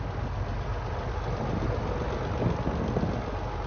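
Farm tractor towing a mower passes close by with its engine running, loudest about three seconds in as it draws alongside.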